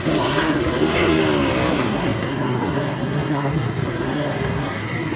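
Steady motor-vehicle traffic noise from a busy street, with a short pitched sound that rises and falls about a second in.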